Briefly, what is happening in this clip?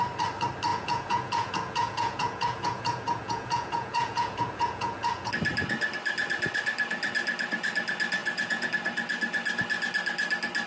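Metal lathe running, a cutter on a bar in the spinning chuck cutting the teeth of a pipe wrench's jaw.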